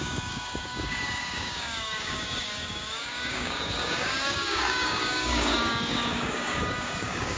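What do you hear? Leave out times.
Gaui NX7 radio-controlled helicopter flying 3D aerobatics: a steady whine from its drivetrain and rotor whose pitch wavers up and down with each manoeuvre, with bursts of rushing noise as the blades load up in flips.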